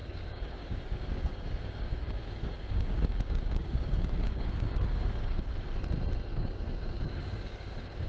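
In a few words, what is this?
motorcycle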